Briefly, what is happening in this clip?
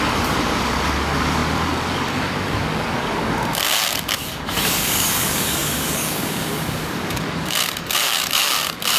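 Cordless drill working at the bike-lane edge line, unscrewing reflective road studs (cat's eyes) from the pavement, over steady street traffic.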